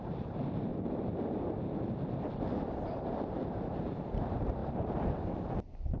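Strong wind buffeting the microphone: a loud, steady low roar, with a brief drop about five and a half seconds in.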